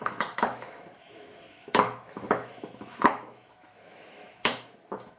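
A spoon clinking and scraping against a glass bowl while stirring flour into a wet, sticky dough, with a few sharp knocks about one and a half, two and a half and four seconds in.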